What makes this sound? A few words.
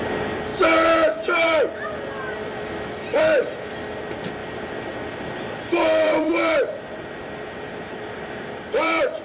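drill commands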